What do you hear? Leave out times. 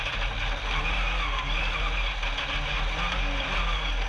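Alumicraft single-seat Class 10 off-road race car's engine running hard, its pitch rising and falling again and again with throttle and gear changes, over a constant noisy background.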